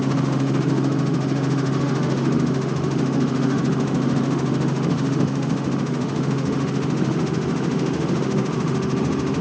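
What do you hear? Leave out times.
Light aircraft's engine running with a steady drone, heard from inside the cabin during the takeoff run and climb-out.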